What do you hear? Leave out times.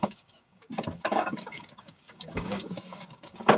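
A few sharp knocks and clicks.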